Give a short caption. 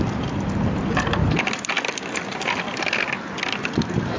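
A small children's bike with training wheels rolling over rough concrete, its wheels and frame rattling and crunching with irregular clicks.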